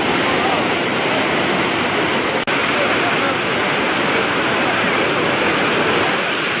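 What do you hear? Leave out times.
Muddy floodwater of a swollen wadi rushing in a steady, loud torrent.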